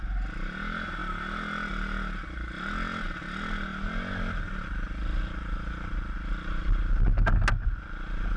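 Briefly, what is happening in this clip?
Pit bike's single-cylinder engine running under riding, revving up and down again and again as it is ridden over rough ground.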